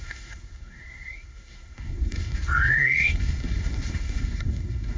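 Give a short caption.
Outdoor ambience that changes abruptly several times. It opens with many small birds chirping.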